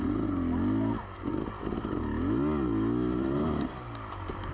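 Beta Xtrainer 300 two-stroke single-cylinder enduro motorcycle engine revving up and down with the throttle, its pitch rising and falling several times, then easing off for the last second.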